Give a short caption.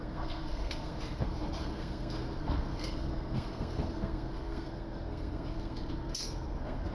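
Inside a KiHa 110-series diesel railcar on the move: a steady rumble with the clatter of wheels over rail joints.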